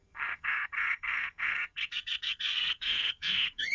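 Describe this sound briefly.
Black-throated laughingthrush singing loudly: rising-and-falling whistled phrases alternating with long runs of fast repeated chattering notes, with a few short pauses.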